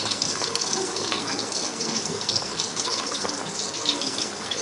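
Green chillies sizzling in hot oil for a tarka: a steady, fine crackling hiss.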